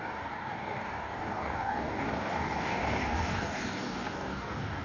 Sound effects > Vehicles
car sunny 01
car, engine, vehicle